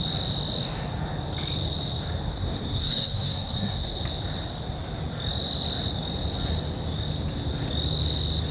Cape Tribulation, QLD, Australia - night in the mangroves of cape tribulation
i was shown to this location by my hosts at cape trib farmstay, sam, jordan and andrew, on my last night in cape tribulation as this area was privately owned by them. while i wanted to record further away from cape trib they strongly suggested this area and since i could feel they didn't feel like driving further away i thought i would give the place a go. the recording ended up being a bit of a dissapointment for me as you could still hear the road very clearly as well as the drones of the generators from the town. fortunately when jordan and i went to pick up the microphones a few hours later he felt like driving to the marrdja mangroves about 20 minutes drive away where i originally wanted to record and i ended up getting a fantastic recording there at one in the morning! i still do like this recording though.
recorded with an AT BP4025 into an Olympus LS-100.